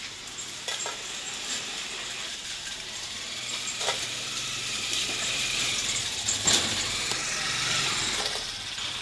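Thin plastic bag crinkling and rustling as a hand rummages in it for crisp fuchka shells, with a few sharp clicks, over a steady low street hum.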